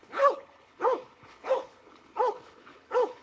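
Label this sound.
dog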